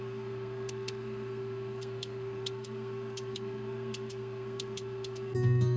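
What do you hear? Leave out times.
Steady electrical hum with faint, irregular ticking and a couple of sharper clicks.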